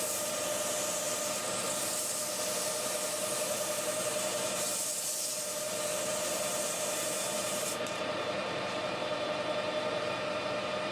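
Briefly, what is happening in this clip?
A metal lathe starts up and runs steadily while a flat file is held against the spinning steel shaft of a lathe live centre, with a long rasping rub as the worn end of the shaft is polished.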